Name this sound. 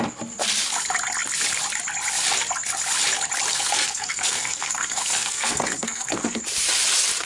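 broom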